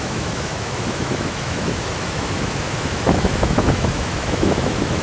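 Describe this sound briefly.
Winter storm waves on Lake Superior breaking, a steady rush of surf and wind.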